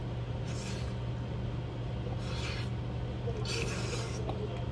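A person slurping black-bean instant noodles from a pot, four short slurps a second or so apart, over a steady low hum.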